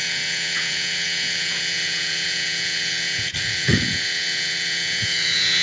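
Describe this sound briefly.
Xiaomi Mi Air Compressor 1S, a small battery-powered electric tyre pump, running steadily as it inflates a bicycle tyre through its hose, with a continuous motor-and-compressor drone.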